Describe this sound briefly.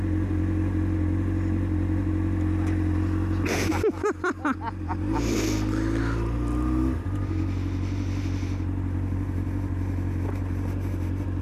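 Honda Hornet 600's inline-four engine running steadily at idle and low speed.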